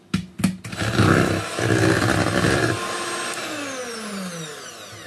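Electric hand mixer beating flour into kefir sponge-cake batter. A few clicks come first, then the motor runs loudly for about two seconds. Over the last couple of seconds it runs quieter and its pitch falls steadily.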